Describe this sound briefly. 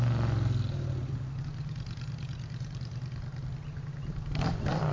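Custom V-twin bobber motorcycle pulling away hard, its engine revving up and falling back again and again.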